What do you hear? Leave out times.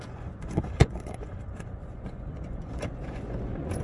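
Metal clicks and clinks of a socket wrench and loose sockets, irregular, as fasteners in the wheel-arch liner are worked.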